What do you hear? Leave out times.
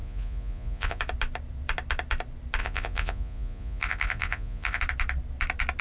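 Typing on an iNKC65 aluminium-cased, gasket-mount 65% mechanical keyboard with Akko × MMD Starfish Princess switches and Cherry-profile dye-sub PBT keycaps.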